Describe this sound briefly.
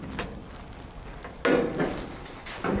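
Sheet-metal roll pan being handled against a truck's rear and a locking C-clamp set on its bottom bracket: scattered metallic clanks, rattles and clicks.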